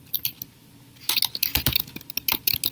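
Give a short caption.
Typing on a computer keyboard: quick runs of keystrokes.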